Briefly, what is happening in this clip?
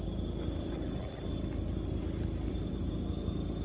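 A steady low rumble of outdoor noise on a handheld microphone.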